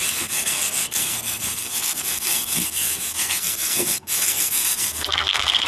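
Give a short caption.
Hand sanding on the bare steel tray of a wheelbarrow.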